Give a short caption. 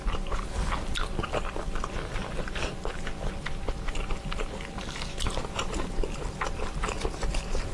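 Close-miked chewing and biting of soy-braised chicken eaten by hand, a steady run of small wet mouth clicks.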